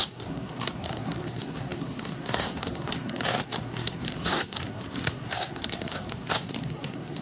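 A Pokémon TCG booster pack's foil wrapper being torn open and crinkled by hand: a run of sharp crinkling crackles, several of them louder.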